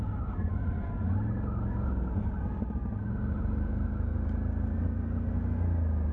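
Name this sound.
ATV engine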